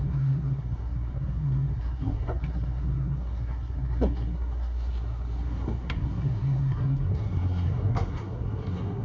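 Steady low mechanical hum, changing in tone about five and a half seconds in, with scattered knocks and taps on top.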